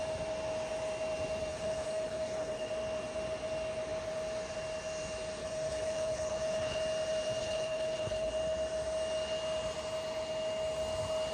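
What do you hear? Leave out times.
Jet aircraft engines at low taxi power.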